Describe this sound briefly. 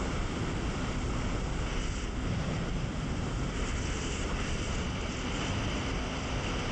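Jet ski running at speed across open water: a loud, steady engine hum mixed with rushing water and spray.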